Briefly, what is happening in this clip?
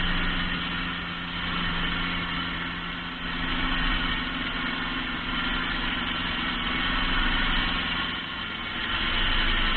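A boat engine running, heard underwater through the camera housing.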